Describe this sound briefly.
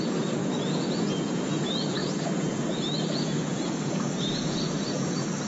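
Birds chirping: many short, high chirps repeating throughout, over a steady outdoor hiss.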